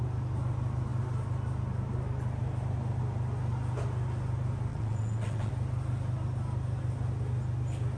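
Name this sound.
machine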